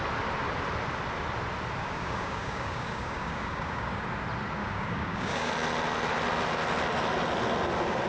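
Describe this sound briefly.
Steady outdoor road traffic noise, with no single vehicle standing out.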